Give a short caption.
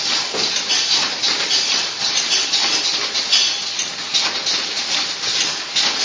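Automatic biscuit cartoning machine running: its chain conveyors and box-handling mechanisms clatter with a dense stream of rapid metallic clicks and knocks over a steady hiss.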